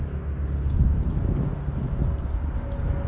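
Outdoor ambience: a steady low rumble with a few faint ticks.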